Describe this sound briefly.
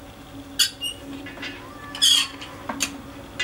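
Hand-cranked geared winch of a manually operated railway level-crossing barrier being turned, its metal gears and crank clinking and clicking irregularly.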